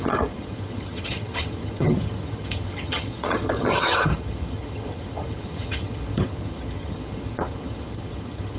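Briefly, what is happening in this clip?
Metal parts and tools being handled on a workbench: scattered clinks and knocks, a dozen or so at uneven intervals.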